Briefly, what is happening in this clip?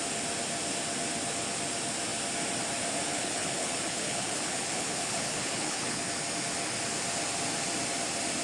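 Large-format UV flatbed printer running: a steady whirring hiss of its fans and print carriage, with a faint high tone.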